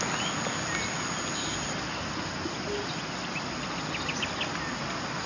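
Steady high-pitched drone of insects, with a few faint short chirps.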